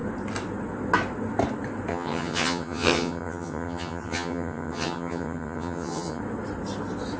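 Parts of a dismantled rechargeable fan (plastic pieces and a circuit board with wires) being picked up and set down on a workbench: a scatter of light clicks and knocks, several close together in the first half, over a steady faint hiss.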